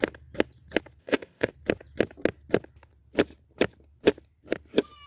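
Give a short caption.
Kitchen knife slicing raw green bananas into thin rounds on a plastic cutting board.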